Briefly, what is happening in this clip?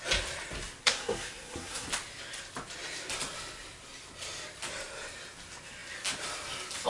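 Bodies and push-up handles moving on a hardwood floor during push-ups and squats.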